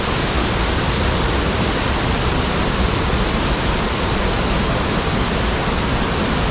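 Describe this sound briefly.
A small waterfall pours over rock into a pool: a steady, loud rush of falling and churning water.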